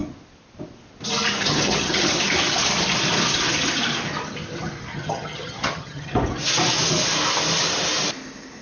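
Water from a kitchen tap running into a stainless steel sink, splashing in and around a steel mixing bowl as it is rinsed under the stream. A few knocks sound, the first two before the water starts. The water stops suddenly a second before the end.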